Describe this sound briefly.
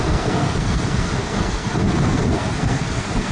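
Tamda Ghumar waterfall plunging over a cliff: a loud, steady roar of falling water with a deep rumble that swells and fades.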